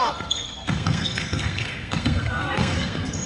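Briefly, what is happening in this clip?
A basketball bouncing on a hardwood gym floor during play, with voices of players and spectators shouting and chattering in an echoing gym.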